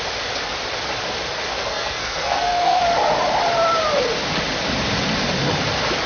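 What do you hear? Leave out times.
Jungle nature-sounds recording: a steady rushing noise.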